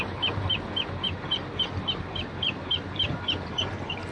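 Small bird chirping in a rapid, even series of short high chirps, about four a second, stopping shortly before the end.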